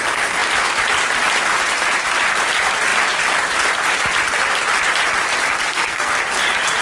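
A large seated audience applauding steadily, dense clapping with no break.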